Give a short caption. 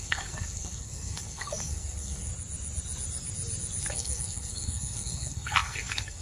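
Outdoor ambience of insects and birds: a steady high-pitched insect drone.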